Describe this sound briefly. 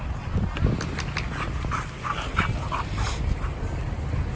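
Two young dogs playing rough.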